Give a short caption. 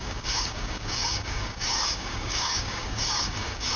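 Breath of fire.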